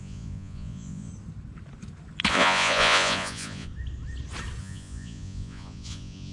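A bass released back into the river lands with a splash about two and a half seconds in, with small clicks of tackle being handled around it. After that a steady high insect chorus sets in.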